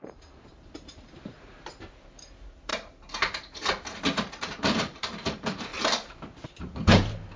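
A run of irregular clicks and rustles of someone moving about, then one heavier door thump about three quarters of the way through.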